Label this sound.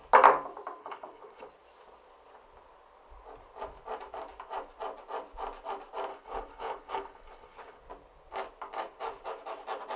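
leather rubbing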